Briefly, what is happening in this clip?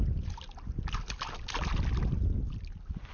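Wind buffeting the microphone, with irregular splashing and rustling as a hooked trout is landed.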